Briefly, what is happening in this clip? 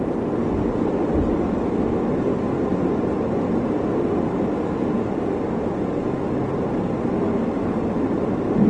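Steady low background rumble with no clear rhythm.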